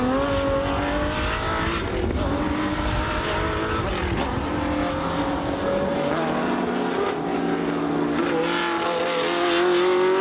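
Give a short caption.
Racing car engine at full throttle, its note climbing in pitch and dropping back several times as it shifts up through the gears.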